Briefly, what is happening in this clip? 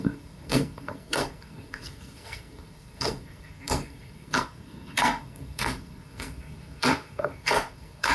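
Pink slime being squeezed, folded and poked by hand, making small wet clicks and pops.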